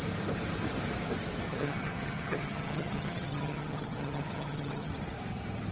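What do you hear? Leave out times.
Small motorcycle engine running steadily while riding at low speed, with a continuous low rumble.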